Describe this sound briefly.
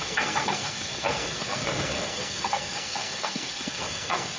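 Peckett saddle tank steam locomotive standing in steam, hissing steadily, with occasional short knocks.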